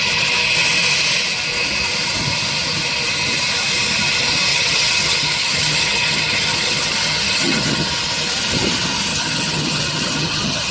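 IAE V2500 turbofans of an Airbus A320 running at taxi idle: a steady jet whine of several held tones over a rushing hiss.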